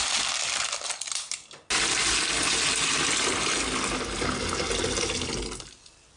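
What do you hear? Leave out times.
Cockles being stirred with a ladle in a steel pot of hot water: shells clattering and scraping against the pot with water sloshing. The stirring comes in three long loud stretches.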